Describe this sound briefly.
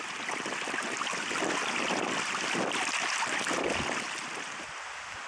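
A shallow, clear stream babbling and trickling over stones.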